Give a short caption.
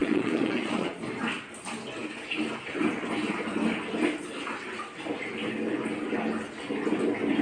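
Clothes being washed by hand in a large plastic tub of water, with irregular sloshing and splashing as the cloth is pushed down, swirled and lifted.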